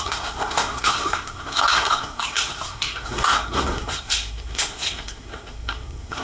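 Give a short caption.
Slot-car packaging being opened and handled by hand: irregular sharp plastic clicks and taps with some crinkling.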